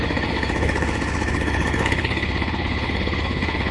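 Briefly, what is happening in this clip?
Single-cylinder diesel engine of a cage-wheeled paddy-field tractor running steadily under load as it ploughs through wet rice-field mud.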